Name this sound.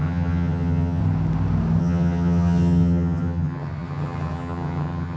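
vehicle engine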